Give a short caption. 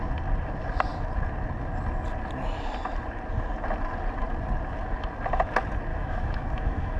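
Bicycle riding along an asphalt road, heard from a camera mounted on the bike: steady rumble of wind and road noise, with scattered clicks and rattles from the bike going over bumps.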